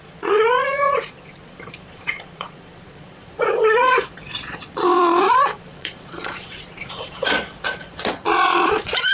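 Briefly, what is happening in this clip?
Cat meowing.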